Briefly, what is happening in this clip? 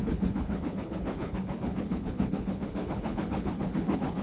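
Passenger coach running along the track, a steady rumble of wheels on rail mixed with rushing air at an open window.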